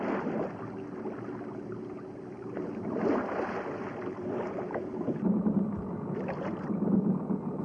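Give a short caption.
A boat's engine running steadily on open water, under wind and water noise, with several louder rushing bursts.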